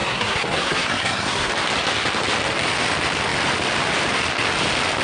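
A long string of firecrackers going off on the ground in a rapid, continuous, loud crackle of bangs.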